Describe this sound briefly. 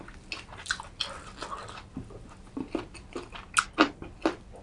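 A person chewing and biting spicy chicken.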